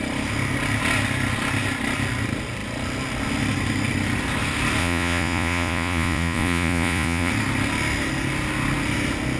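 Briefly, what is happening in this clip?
ATV engine running steadily under way on a rough trail.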